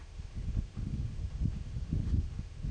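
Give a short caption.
Radio-controlled drift car running on foam tyres over asphalt, heard close up: uneven road rumble and wind on the microphone, with about five short hissing slides.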